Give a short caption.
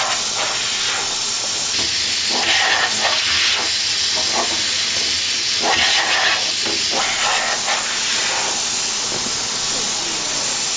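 Fast scratchy rubbing and light clatter of unfired clay pots being handled.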